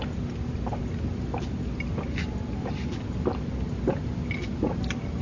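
Orange juice being sipped through a metal straw from a glass mug: soft sucking and swallowing with faint scattered clicks, over a steady low rumble.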